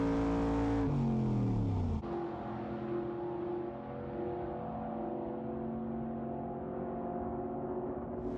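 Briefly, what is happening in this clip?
Custom 1966 Chevelle drag car's engine on a full-throttle drag-strip pass.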